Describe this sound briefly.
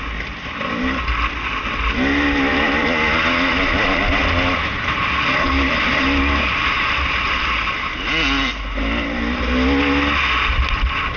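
Motocross bike engine revving up and falling back again and again as the rider accelerates and shifts through the gears, over heavy wind rush and buffeting on the helmet-mounted microphone.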